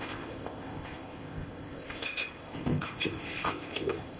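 A few short metal clinks and small knocks from a fork and eating, over a steady low background rumble, as a hot tamale is bitten into and chewed.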